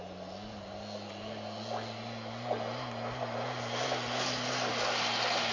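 Engine drone at a steady pitch, growing louder: a greyhound track's mechanical lure drive pulling the hare past the starting boxes to set off the race. A rushing noise builds over the last two seconds.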